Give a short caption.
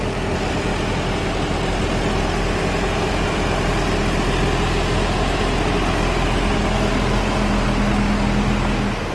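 Diesel engine of an HSM forestry machine running at idle.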